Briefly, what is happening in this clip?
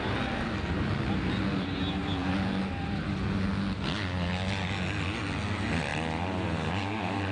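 Four-stroke 250 cc motocross bike engines racing, their revs rising and falling over and over as the riders accelerate, shift and back off through the turns.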